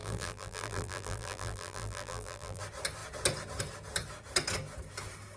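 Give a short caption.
Green scouring pad scrubbed back and forth against a toaster oven's door in three long spells with short pauses between.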